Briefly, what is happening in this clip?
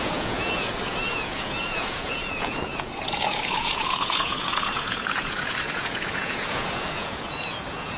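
Steady noise of ocean surf on a beach.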